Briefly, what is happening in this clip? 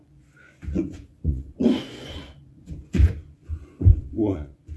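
A man breathing hard during burpees.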